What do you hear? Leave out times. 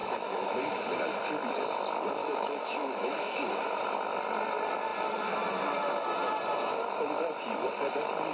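Shortwave AM broadcast heard through a Sony ICF-2001D receiver: a voice half buried in steady hiss and noise.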